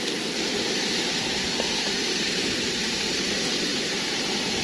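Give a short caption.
Salmon steaks sizzling in oil in skillets on a two-burner propane camp stove, a steady frying hiss. A few sharp clinks and short scrapes of a metal spatula against the pan come through as the fish is turned.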